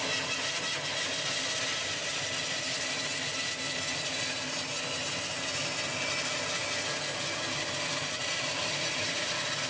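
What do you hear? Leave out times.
Charnwood W730 14-inch bandsaw running, its blade resawing a wooden board fed through on edge.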